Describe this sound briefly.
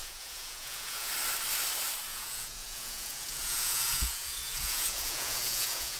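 Water from a hose spraying and splashing onto a boat's freshly waxed hull in a steady rush.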